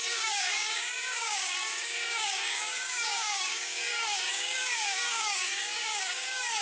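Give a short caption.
Several F2C team-race model aircraft running their 2.5 cc diesel engines at full speed together, a high, buzzing whine whose pitch rises and falls over and over as the models lap the circle.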